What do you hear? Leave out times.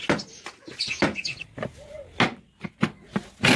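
Scattered knocks, taps and rubbing of a wooden tool box and its metal fittings being handled.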